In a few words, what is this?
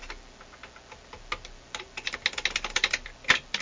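tapping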